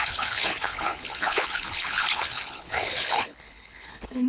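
A dog rolling and wriggling on its back in wet mud, making squelching, splashing and rubbing sounds that stop suddenly about three and a half seconds in. A short sound from a voice, rising in pitch, comes near the end.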